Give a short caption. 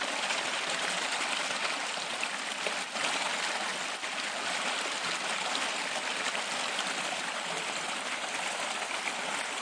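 Small woodland brook trickling and splashing over a little drop between stones: a steady rush of running water.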